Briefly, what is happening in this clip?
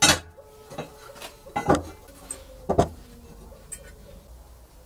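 Steel tubes set down and shifted on a wooden table.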